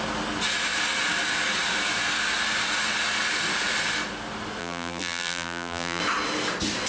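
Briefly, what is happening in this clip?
Automated laser welding cell for stainless steel tubes.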